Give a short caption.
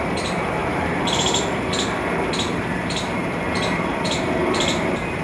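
Outdoor background ambience.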